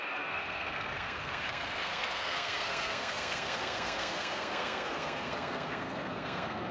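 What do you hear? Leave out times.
Jet engines of an Airbus A320neo airliner and a formation of BAE Hawk jets flying past together.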